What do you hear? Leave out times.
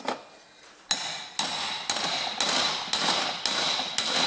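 Hammer blows on a small cold chisel against the drilled bearing retaining collar on a Ferguson TE20 rear axle half shaft, splitting the collar off. A few light taps.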